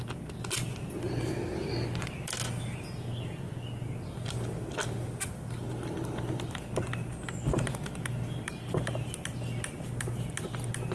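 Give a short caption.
Light metallic clicks and taps from a 2 mm hex driver turning button-head cap screws through aluminium wing buttons into a plastic RC car wing.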